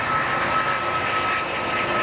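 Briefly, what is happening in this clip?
Boeing 777-200ER's two Rolls-Royce Trent turbofans at takeoff thrust during the takeoff roll.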